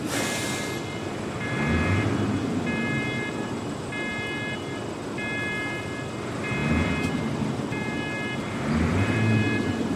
Boulogne-sur-Mer, Quai de l'Europe - BsM, Quai de l'Europe
Unloading a cargo vessel. Zoom H2.
15 April 2009, 21:06